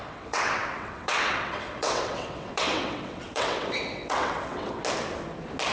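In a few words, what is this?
hand claps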